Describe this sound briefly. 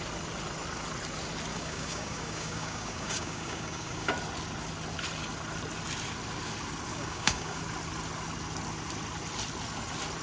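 Heavy truck engine idling steadily under a steady rushing noise.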